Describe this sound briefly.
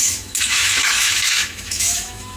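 Dry papads clattering and crunching as they are handled, in a series of short, brittle bursts before they go into the oil.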